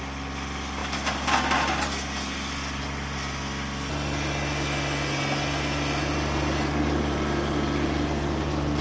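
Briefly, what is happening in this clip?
Kubota B2601 compact tractor's three-cylinder diesel engine running steadily under load while its front stump bucket digs around a tree stump.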